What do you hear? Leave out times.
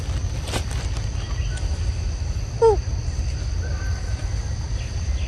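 Outdoor ambience: a steady high insect drone over a low rumble, with faint scattered clicks.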